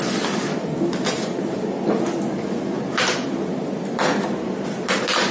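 About half a dozen light clicks and knocks, the clearest ones in the second half, over a steady background hiss.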